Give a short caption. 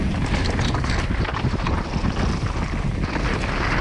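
Wind rushing over a helmet-mounted camera's microphone during a fast downhill mountain-bike descent, with the tyres running over dirt and rocks and frequent knocks and rattles from the bike on rough ground.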